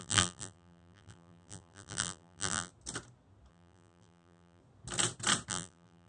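Plastic pieces of a three-ring Hungarian Rings puzzle clicking and clattering along their wooden tracks as the rings are turned by hand, in three bursts of quick clicks.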